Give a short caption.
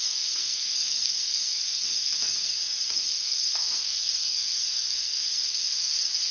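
Aluminium pressure cooker letting off steam through its weighted vent: a steady high hiss with a whistling tone, the cooker's 'whistle', one of several counted while tenderising mutton.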